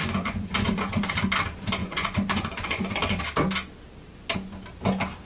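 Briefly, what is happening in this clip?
Hand screwdriver turning out the long Phillips screws that hold the shower valve's brass trim plate: a steady run of small clicks and scrapes of metal on metal, with a few louder knocks.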